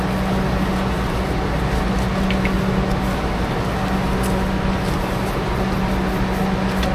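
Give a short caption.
Electric hair clipper running with a steady buzzing hum, with a few light clicks over it.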